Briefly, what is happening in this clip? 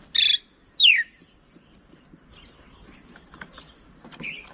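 Mynas calling at a feeding table, with a background of busy bird chatter.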